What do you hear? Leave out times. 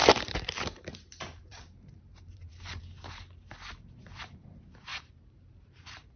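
The foil wrapper of a Pokémon booster pack crinkling and tearing as it is opened.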